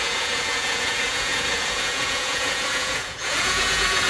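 Power drill running steadily as it bores rivet holes through the car's plastic front bumper. It stops briefly about three seconds in, then runs again.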